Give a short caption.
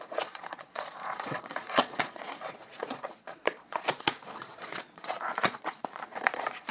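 Toy packaging being opened by hand: a cardboard box and its insert rustling and tearing, with plastic crinkling and many small irregular clicks and scrapes.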